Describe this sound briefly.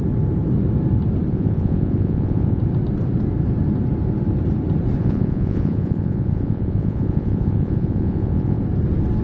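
Steady, loud cabin rumble of a Japan Airlines Boeing 787-9 heard from inside the passenger cabin.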